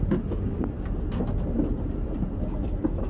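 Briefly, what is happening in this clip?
Steady low rumble inside an airliner cabin during boarding, with clothing rubbing and knocking against the phone's microphone several times.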